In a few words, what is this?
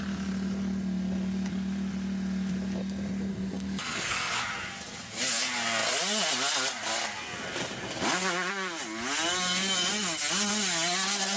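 dirt bike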